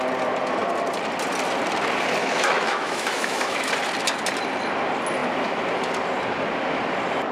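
Heavy recovery tow-truck diesel engines running steadily, with a few knocks and clanks about two and a half seconds in as the overturned truck cab is pulled back onto its wheels.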